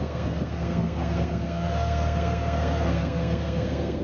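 Mobile crane's diesel engine and hydraulics running steadily under load as the telescopic boom moves, a steady low hum with a whine above it; it cuts off abruptly near the end.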